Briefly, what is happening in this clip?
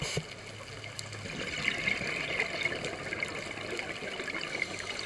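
Scuba breathing through a regulator underwater, heard through a camera's waterproof housing.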